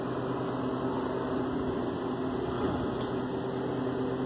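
Steady electrical hum with a low, even pitch, like a small mains appliance or fan running, with one faint click about three seconds in.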